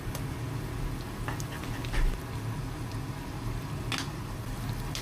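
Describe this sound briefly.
Ground meat and greens frying in a pan, with a spatula scraping and knocking against the pan a few times.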